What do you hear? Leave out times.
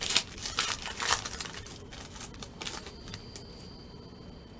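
Foil wrapper of a trading-card pack crinkling and tearing as it is pulled open by hand.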